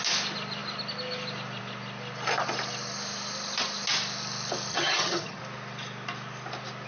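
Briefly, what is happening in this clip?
Steel clutch plates and lined clutch discs from an Allis-Chalmers power director clutch clinking and clanking against each other and the cast housing as they are lifted off and set down. The sound comes as scattered sharp metal knocks.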